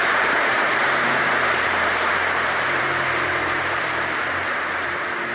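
Audience applauding: a dense, even patter of clapping that slowly dies away.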